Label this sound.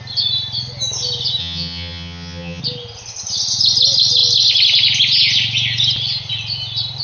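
bird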